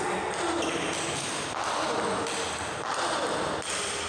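Celluloid-type table tennis ball tapping lightly as it is bounced before a serve, in a reverberant hall.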